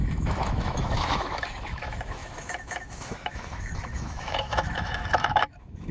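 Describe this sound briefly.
Footsteps tramping through marsh grass and brush, with rustling and crackling of the stems against the body-worn camera and a low rumble of handling or wind on its microphone.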